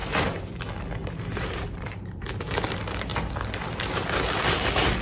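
Thin plastic clothing mailer bag crinkling and rustling as it is handled and opened, uneven and growing louder toward the end.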